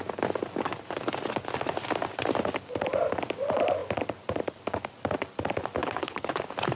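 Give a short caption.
Horses galloping hard on hard, dusty ground: a dense, irregular clatter of hoofbeats.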